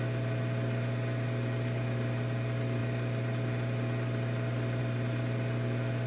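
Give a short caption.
Hot air rework station running with a steady electrical hum, one strong low tone with fainter higher overtones, while it melts solder paste to seat a surface-mount microphone on a phone circuit board.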